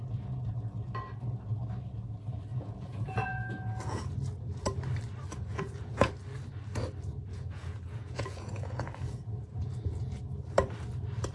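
Metal utensils and dishes clinking and scraping, with one ringing metallic strike about three and a half seconds in, over a steady low hum that cuts off abruptly near the end.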